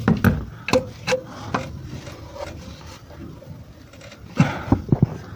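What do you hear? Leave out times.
A rubber exhaust hanger being worked onto its metal hanger hook under a car with a metal hand tool: irregular scraping, small clicks and knocks of metal and rubber.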